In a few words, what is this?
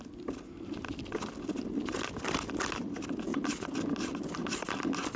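bicycle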